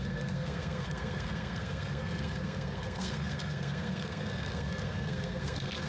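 Paneer-stuffed bread rolls deep-frying in hot oil: a steady sizzle and bubbling, with a few sharp crackles about two and a half and five and a half seconds in as more rolls go into the oil. A steady low hum runs underneath.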